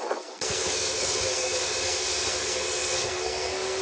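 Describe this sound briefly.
Paper towels rustling and crinkling as they wipe down an air tank.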